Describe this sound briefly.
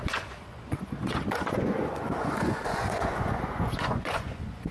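Skateboard wheels rolling on concrete, broken by about a dozen sharp clacks as the board's tail, nose and wheels strike a low concrete ledge and the ground during stall tricks.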